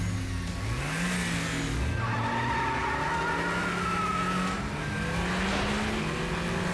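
Vehicle engine revving and accelerating, its pitch rising in several sweeps.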